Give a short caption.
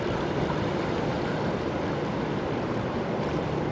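A steady rush of choppy, storm-swollen river water washing against a railing and over a flooded walkway, mixed with wind.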